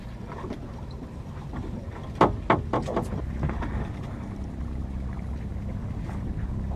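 Steady low rumble of a fishing boat's engine running, with a quick run of sharp clicks and knocks about two seconds in.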